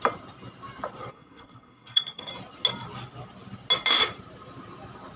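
Metal utensils clinking and scraping against a ceramic plate while fried fritters are lifted and moved: scattered sharp clinks, the loudest a ringing cluster about four seconds in.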